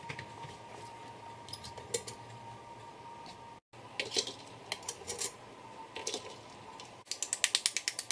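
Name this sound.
eggshell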